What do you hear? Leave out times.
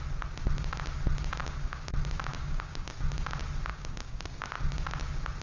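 Dense crackling static over a low hum.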